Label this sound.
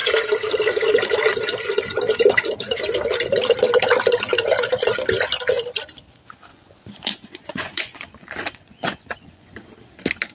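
pouring water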